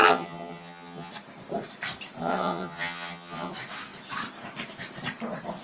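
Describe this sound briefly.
Black Labrador and Boston terrier play-wrestling.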